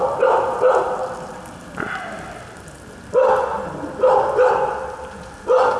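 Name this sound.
dog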